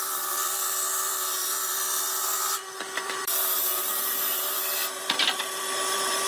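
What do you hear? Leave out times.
A Hitachi combination woodworking machine cutting wood.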